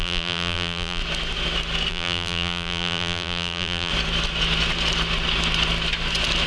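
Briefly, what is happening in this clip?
John Deere tractor's diesel engine running steadily under load while pulling a Kverneland four-furrow reversible plough.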